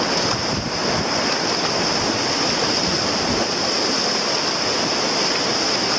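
Whitewater rapid rushing and splashing steadily around a tandem kayak as it runs through the rapid.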